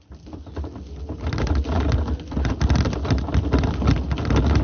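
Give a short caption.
Wheels rolling over a dirt and gravel road.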